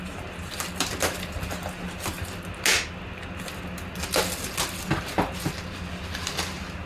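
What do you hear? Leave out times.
Scattered clicks, taps and rustling of a cardboard trading-card box and its pack being handled on a table, over a steady low hum.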